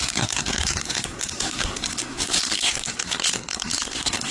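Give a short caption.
Foil trading-card pack wrapper crinkling and tearing as it is ripped open and the cards are pulled out.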